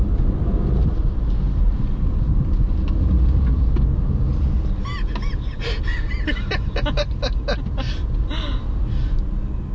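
Steady low rumble of a car's engine and tyres on the road, heard from inside the cabin while driving. From about halfway through, a run of short, bending higher-pitched sounds and clicks comes in on top.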